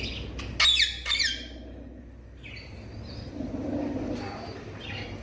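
Parrots squawking: two loud, harsh calls about half a second in, each falling in pitch, with a few fainter short calls later.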